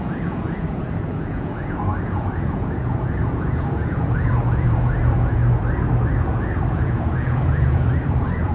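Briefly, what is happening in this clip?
An emergency vehicle siren in a fast yelp.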